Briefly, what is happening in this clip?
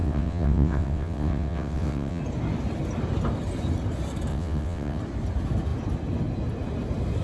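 Passenger coaches rolling past at speed on a steel deck viaduct: a steady rumble of wheels on rail with clicks at the rail joints.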